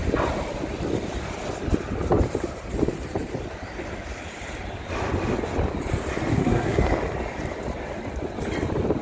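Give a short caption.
Covered hopper freight cars rolling slowly past at close range: steel wheels running over the rails with a steady rumble and irregular clunks.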